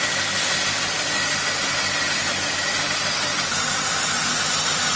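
Electric grinder running steadily: a constant motor hum under an even, hissing grind.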